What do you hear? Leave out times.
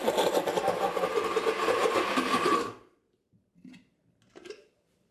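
Countertop blender grinding peanuts into peanut butter, about five and a half minutes into blending.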